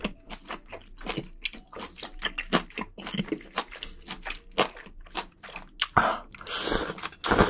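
Close-miked chewing of spicy seafood and noodles, a dense run of wet mouth clicks and smacks, then loud slurping as noodles are sucked in near the end.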